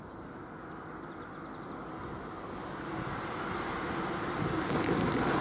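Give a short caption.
Road vehicles passing close by.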